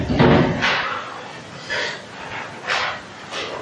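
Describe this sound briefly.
Chalk knocking and scraping on a blackboard as a word is written.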